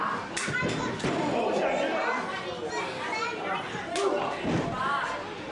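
Several thuds of wrestlers' bodies hitting the mat of a wrestling ring, about half a second in and again near the end, over a small crowd shouting and cheering in a hall.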